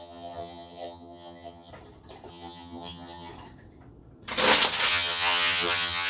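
Water trickling from a plastic water bottle into a glass measuring cup. About four and a half seconds in, a much louder rush of water splashes into a large, empty plastic pitcher.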